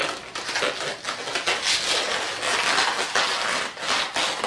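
Latex twisting balloons rubbing and creaking against each other as hands pull a yellow 160 balloon tight and tie it around orange balloons: an uneven run of scratchy rubbing.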